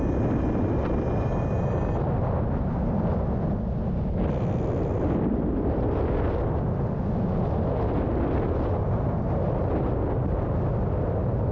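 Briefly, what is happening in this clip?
Wind buffeting the microphone of a harness-mounted camera in paraglider flight: a loud, steady, low rumble.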